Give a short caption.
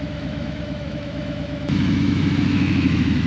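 Harley-Davidson Breakout 117's Milwaukee-Eight 117 V-twin running through a Vance & Hines Eliminator 300 slip-on exhaust while riding.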